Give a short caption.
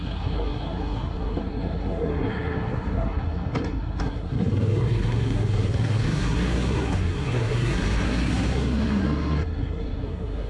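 Honda NC750X motorcycle's parallel-twin engine running as the bike is ridden.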